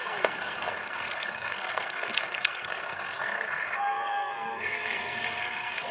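Radio-controlled model excavator working its boom and arm: motor whine in several steady tones, the pitch sliding down as a motor slows near the start and again near the end, with a couple of sharp clicks.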